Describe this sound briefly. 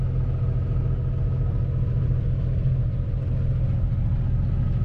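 John Deere 9400 combine's diesel engine and threshing machinery running steadily under load while harvesting corn, a continuous drone.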